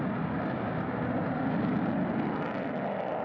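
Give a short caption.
Avro Vulcan XH558's four Rolls-Royce Olympus turbojets as the delta-wing bomber climbs steeply away and banks overhead.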